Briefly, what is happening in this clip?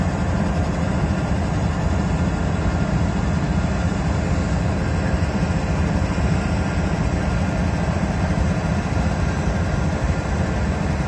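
Diesel-electric freight locomotives idling with a steady low hum.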